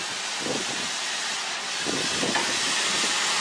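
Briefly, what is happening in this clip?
CNC plasma cutter's 120 A arc hissing steadily as it cuts 14 mm steel plate.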